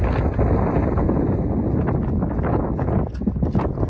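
Heavy wind buffeting the microphone, with a horse's hoofbeats on the arena surface becoming clearer in the second half as the horse comes closer.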